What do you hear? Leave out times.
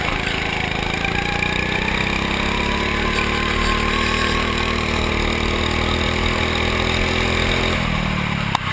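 Go-kart engine running at speed.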